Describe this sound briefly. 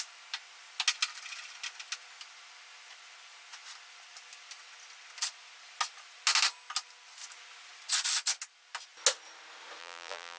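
Workshop handling noises: scattered clicks and knocks of cordless drills, a bar clamp and plywood pieces being picked up, set down and clamped on a metal table-saw top, with a few short louder bursts.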